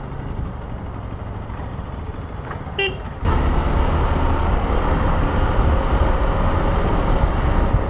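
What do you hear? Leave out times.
Hero Xpulse 200 single-cylinder motorcycle ridden through traffic: engine running.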